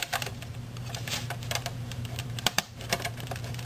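Plastic clicks and taps from the Linksys WRT150N router's plastic base plate being pressed onto the case by hand, its clips catching and snapping in, with a quick cluster at the start and more scattered clicks about a second and a half and near three seconds in.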